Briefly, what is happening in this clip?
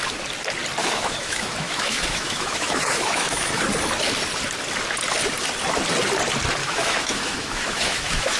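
Water lapping and splashing irregularly against the hull of a boat moving across choppy sea.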